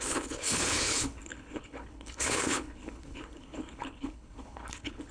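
A person slurping thin stir-fried instant ramen noodles, a long slurp at the start and a shorter one about two and a half seconds in, then chewing with faint wet mouth clicks.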